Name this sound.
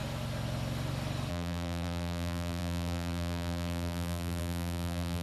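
engine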